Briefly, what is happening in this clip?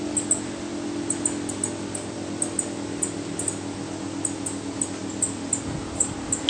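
Federal 2T22 two-tone siren sounding a low, steady chord of several tones, with short high chirps repeating over it.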